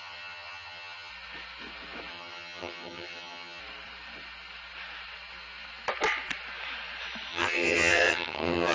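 A steady hiss with a low hum under it, faint murmured voices, a few sharp clicks about six and a half seconds in, then a man's voice over the radio intercom for the last two seconds.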